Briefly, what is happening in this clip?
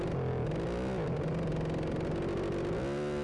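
Loud race-tuned 'sleep engine' motorcycle running hard at speed.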